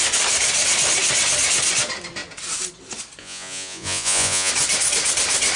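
A piece of foam being sanded level by hand with quick back-and-forth scratchy strokes. There are two bouts, one of about two seconds and one of about three, with a short pause between.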